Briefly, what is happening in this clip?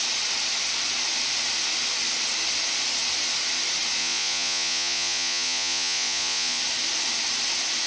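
Dyson Airwrap hair styler running, blowing air through its brush attachment: a steady hiss of rushing air with a faint hum beneath, unchanging throughout.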